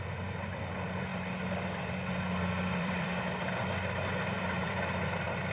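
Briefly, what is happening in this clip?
Kubota DC-70 rice combine harvester's diesel engine running steadily while it cuts and threshes, a continuous low drone that swells and eases a little, with mechanical whir and rattle above it.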